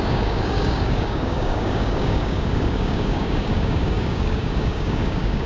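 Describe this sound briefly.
Honda SH150i scooter's single-cylinder four-stroke engine running as it rides through city traffic, mixed with the sound of surrounding cars: a steady, unbroken rumble.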